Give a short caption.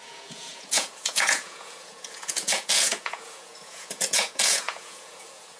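Kitchen knife slicing through a peeled raw taro on a wooden chopping board.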